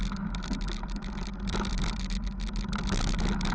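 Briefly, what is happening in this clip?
Mountain bike rolling over a bumpy dirt forest trail, heard through a handlebar-mounted camera: a steady rumble of wind and tyre noise with frequent knocks and rattles as the bike and mount jolt over bumps.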